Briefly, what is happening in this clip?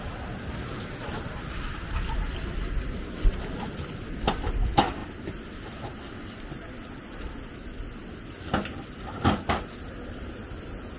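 Outdoor ambience with a steady background hiss, a couple of brief bursts of people's voices, and a few scattered sharp clicks or knocks.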